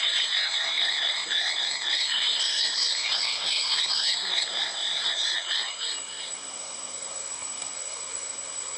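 Birds chattering: rapid high chirps, several a second, that stop about six seconds in, leaving only a faint steady hiss.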